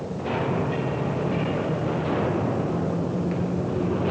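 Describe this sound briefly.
Steel slab mill machinery working.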